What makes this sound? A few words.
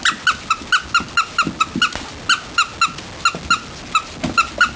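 squeaky toy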